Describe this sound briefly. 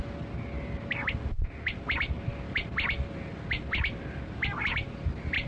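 Male rain quail (kali kirak batera) calling over and over.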